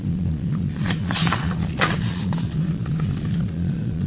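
A picture-book page being turned by hand: short paper rustles about a second in and again about two seconds in, over a steady low hum.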